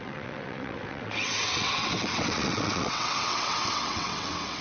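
A Japanese-market 100 V Ryobi corded electric drill switched on about a second in, its motor spinning up and then running steadily at full speed with a high whine.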